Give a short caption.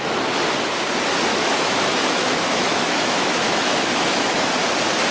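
Mystic Falls, a 70-foot cascade on the Little Firehole River, rushing steadily as the water pours over several levels.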